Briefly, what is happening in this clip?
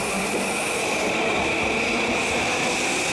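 Yamanote Line E235 series electric commuter train pulling out of a station and gathering speed: wheels running on the rails with a steady high whine over the rumble.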